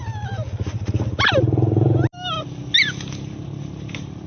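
Dog giving short, high yelps that fall sharply in pitch, two loud ones about a second and a half apart with fainter ones around them. A steady low hum under them cuts off abruptly halfway through.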